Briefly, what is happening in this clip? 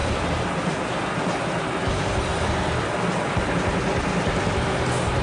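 UD Trucks Quon tractor head's diesel engine idling steadily, heard up close to the truck.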